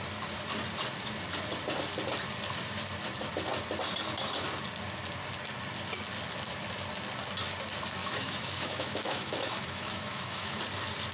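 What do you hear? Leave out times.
Egg, shrimp and rice stir-frying in a wok: steady sizzling.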